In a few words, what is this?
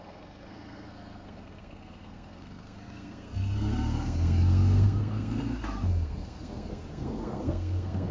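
motorcycle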